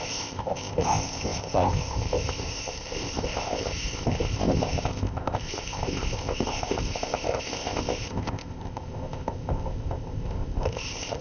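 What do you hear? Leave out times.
Spinning fishing reel being cranked to bring in a hooked fish on a trolling rod, its gears clicking in quick ticks, over the steady low hum of the boat's outboard motor.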